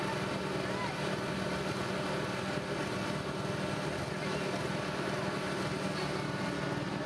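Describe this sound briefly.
Several gasoline lawn mower engines, walk-behind push mowers and riding mowers, running together in one steady drone.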